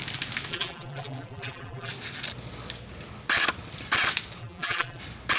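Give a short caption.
Airsoft electric rifles firing.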